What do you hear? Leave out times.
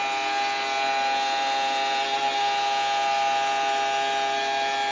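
Small electric bilge pumps running with a steady, even whine made of several fixed tones.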